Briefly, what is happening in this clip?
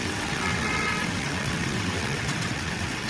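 Steady rumble of an idling truck engine and passing street traffic.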